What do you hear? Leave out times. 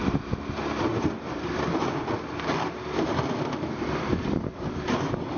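Outboard motor on a pontoon boat running hard, its propeller churning up spray.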